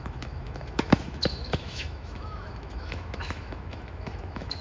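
Tennis ball struck by a racket and bouncing on a hard court during a rally: a cluster of sharp hits and bounces about a second in, the loudest among them, and another knock near the end.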